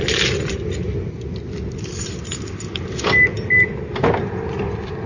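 A ring of car keys jangling in a hand, over a steady low hum. Past the middle come two short high beeps, then a sharp click as the car's door handle is pulled.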